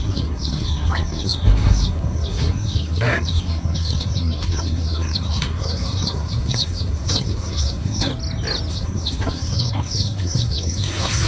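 Chicks peeping without pause: a steady run of short, high, falling peeps, about three a second, with a few soft knocks and rustles in between.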